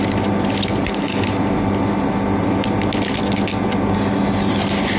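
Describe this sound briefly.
Steady hum of a screen-separator machine, with irregular crackling and scraping clicks as a Samsung Galaxy S6 edge glass-and-LCD screen is pressed and slid across its metal plate by a gloved hand.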